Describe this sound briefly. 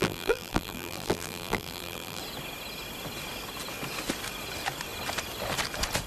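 Night insect ambience, crickets trilling steadily.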